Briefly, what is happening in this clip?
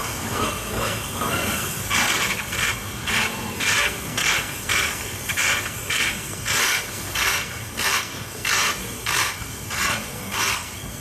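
Duroc boar eating at a feed trough.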